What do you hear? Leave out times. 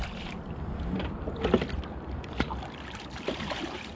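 Hooked sea trout splashing and thrashing at the surface beside a kayak, amid irregular clicks and knocks.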